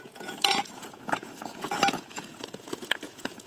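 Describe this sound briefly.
Metal digging tool striking and prying among loose stones, with rocks clinking and knocking against each other in irregular strikes.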